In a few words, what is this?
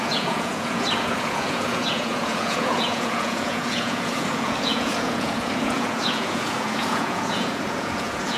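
bird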